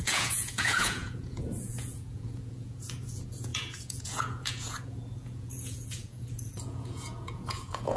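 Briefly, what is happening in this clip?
Hands opening and handling small plastic containers of slime toppings and tipping out foam beads, glitter and sequins.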